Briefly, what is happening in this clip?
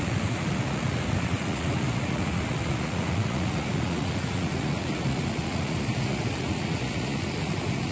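Steady rush of the Ouzoud waterfalls, a constant roar of falling water with no breaks or changes.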